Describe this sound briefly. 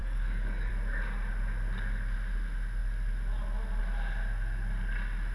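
Steady low machinery hum filling an indoor ice rink, with a few faint scrapes and knocks of skates and sticks from play at the far end.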